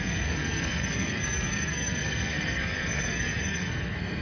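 E5 series Shinkansen train running along the track and pulling away: a steady rumble of wheels on rail, slowly fading, with a thin high-pitched whine that stops near the end.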